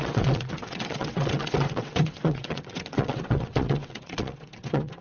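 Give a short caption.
Hail and heavy rain pelting a car's roof and windshield, heard from inside the cabin.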